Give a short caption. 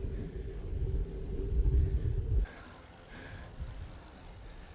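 Wind rumbling on the microphone of a camera riding on a moving bicycle, with a faint steady tone underneath.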